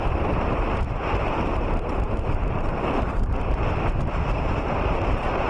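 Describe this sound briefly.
Strong wind buffeting the microphone of a body-worn camera, a loud steady rumbling noise.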